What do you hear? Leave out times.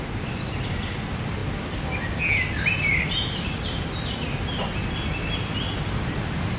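Songbirds singing in short, varied phrases, several times over, with a steady low background rumble underneath.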